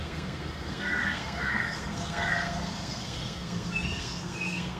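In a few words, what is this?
bird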